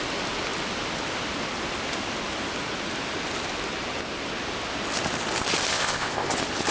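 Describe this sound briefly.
Steady rain-like hiss of wind through the leaves of the surrounding trees.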